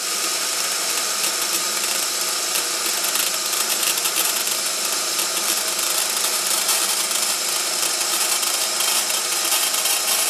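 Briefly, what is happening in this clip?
WEN portable band saw, set to its lowest speed, running steadily and sawing through 1/8-inch aluminum sheet.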